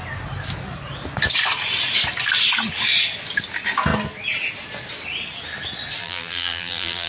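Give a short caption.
Roasted taro being peeled and rinsed by hand in a steel bowl of water: faint, irregular splashing, dripping and scraping of skin off the corm.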